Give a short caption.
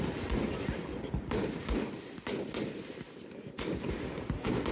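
Fireworks display: a dense, continuous run of sharp bangs from aerial shells bursting, with crackling, and barely a pause between them apart from two short dips.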